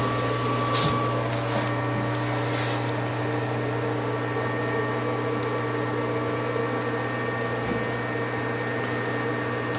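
A steady machine hum with a few faint held tones, with brief knocks near the start and about a second in.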